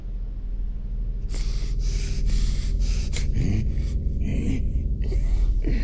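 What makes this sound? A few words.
breathing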